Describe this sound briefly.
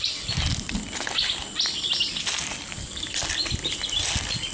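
Stripe-throated bulbuls chirping in short, repeated notes.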